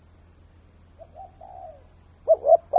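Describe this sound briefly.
Spotted dove cooing.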